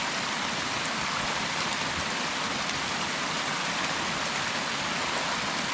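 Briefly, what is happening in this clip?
Steady rush of creek water pouring through an opening in a beaver dam.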